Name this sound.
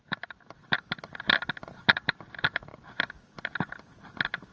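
footsteps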